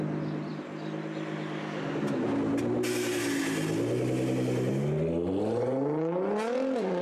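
Tuned Nissan GT-R R35 twin-turbo V6 with a loud aftermarket exhaust, running at low revs and then accelerating away. The exhaust note rises in pitch, drops briefly about six and a half seconds in at a gear change, and climbs again. There is a short hiss about three seconds in.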